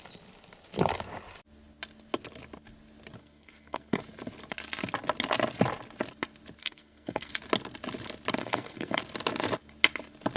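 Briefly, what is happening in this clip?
Fingers crushing and crumbling blocks of soft gym chalk: a run of dry crunches and crackles that come in clusters.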